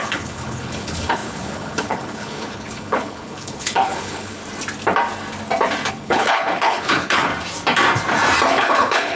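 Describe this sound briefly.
Diced root vegetables scraped with a spoon off a stainless-steel tray into a tilting kettle of stew.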